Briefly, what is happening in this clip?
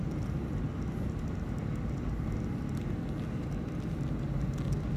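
A motor vehicle on the road: a steady low engine drone over road noise, the engine note shifting slightly now and then.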